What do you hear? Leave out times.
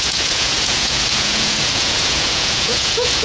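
A steady, even hiss like rain or rushing water runs through.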